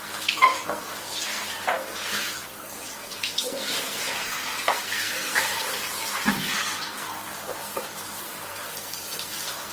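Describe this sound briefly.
Handheld shower head spraying water over a wet poodle in a plastic basin, the water splashing into the basin.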